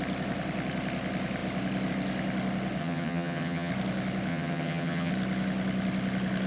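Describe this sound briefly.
Allison V-1710 V12 engine of an IL-2 Sturmovik, taken from a P-38, running steadily at idle on the ground with its propeller turning. A strong, even hum with no change in speed.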